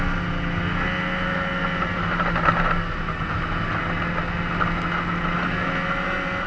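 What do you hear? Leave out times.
An engine running steadily.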